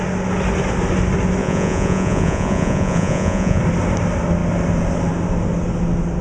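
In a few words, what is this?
outboard motor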